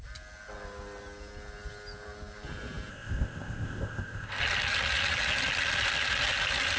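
A small electric pump runs with a steady whine as it pushes orange coolant through clear tubing coils. About four and a half seconds in, a much louder, even hiss sets in and carries on.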